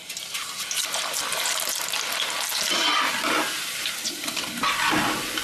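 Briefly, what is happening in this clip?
Cauliflower frying in hot oil: two long stretches of steady sizzling, with sharp clicks and clatter of utensils before, between and after them.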